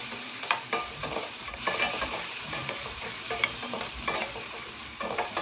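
Chopped tomatoes, onions and green chillies sizzling in mustard oil in a stainless steel pot, stirred with a steel spoon that scrapes and taps against the pot now and then over a steady hiss.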